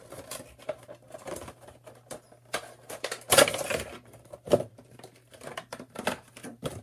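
A cardboard Funko Pop box being opened by hand: repeated clicks and taps of the cardboard flaps and packaging, with a louder crinkling rustle of the clear plastic insert about three seconds in, then a sharp click.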